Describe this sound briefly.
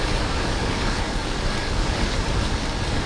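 Versatile 365 tractor pulling a Salford disk ripper through corn stalks: the engine working under load with a steady low rumble, mixed with the dense rustle and rattle of the ripper's discs and shanks cutting through the residue and soil.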